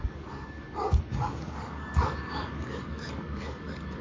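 Short, broken animal-like vocal noises, the kind made to voice a toy monster feeding, mixed with a few soft low thumps from toys and the camera being handled. The two loudest thumps come at about one second and two seconds in.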